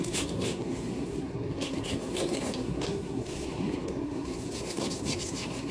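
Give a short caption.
Fillet knife cutting a bonito on a plastic cutting board.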